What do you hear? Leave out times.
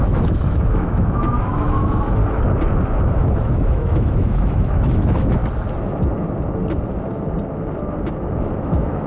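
Wind buffeting the microphone of a moving bicycle, with rumbling road noise.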